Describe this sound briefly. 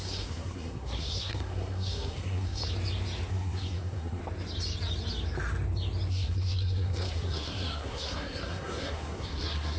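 Honeybees buzzing as a crowd of workers mills over a hive top around a virgin queen.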